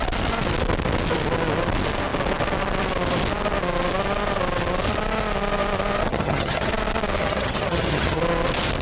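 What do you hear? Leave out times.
Realacc X210 racing quadcopter's brushless motors on a 4S battery, whining steadily, the pitch rising and falling as the throttle changes, with short bursts of rushing air noise at times.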